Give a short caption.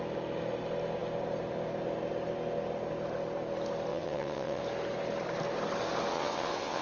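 Small waves washing and splashing steadily onto a stony shore.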